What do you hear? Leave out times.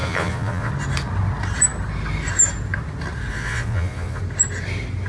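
Clicks and snaps from a Fire-Lite BG-10 manual fire alarm pull station being closed up and handled.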